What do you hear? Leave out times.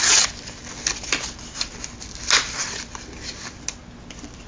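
Scattered crinkling, scraping and small clicks of a mascara and its packaging being handled and opened.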